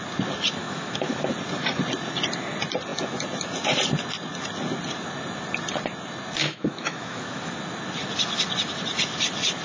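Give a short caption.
Paintbrush working wet color over a paper cutout while the paper is handled: scattered light taps, clicks and scrapes at an irregular pace over a steady low hiss.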